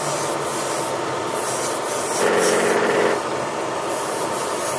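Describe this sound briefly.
Airbrush spraying paint.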